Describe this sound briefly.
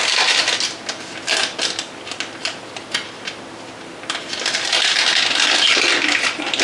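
Small paper yeast packets being handled, shaken and tapped out over a bowl of flour: rapid papery crinkling and ticking.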